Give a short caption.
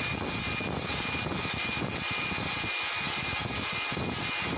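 Cylinder boring machine running, its boring bar turning inside a motorcycle cylinder bore to rebore it. The steady mechanical whine.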